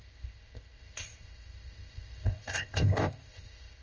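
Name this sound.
carburetor parts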